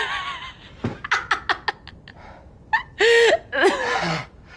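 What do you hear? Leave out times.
People laughing in several separate bursts, with quiet pauses between them.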